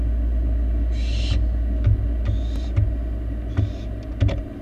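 Barn owl fledglings giving raspy, hissing calls: four bursts of about half a second each, roughly a second or so apart. Several sharp clicks and knocks come between the later calls, over a steady low hum.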